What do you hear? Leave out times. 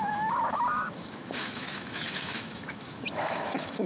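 Chickens clucking as they feed.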